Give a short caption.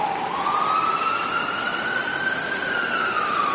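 An emergency vehicle's siren wailing.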